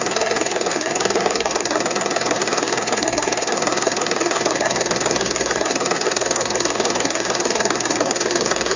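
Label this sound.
airsoft pistol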